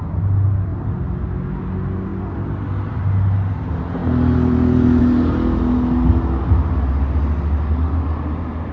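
Diesel locomotive engine running with a low steady drone. It grows louder about halfway through, then eases off.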